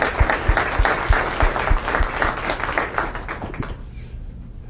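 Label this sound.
applause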